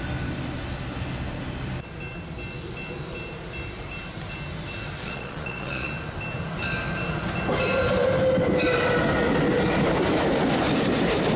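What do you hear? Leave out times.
The tail end of a freight train rolls past.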